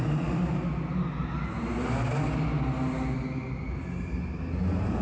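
Car engines running at a car show, the engine pitch shifting up and down as the cars move.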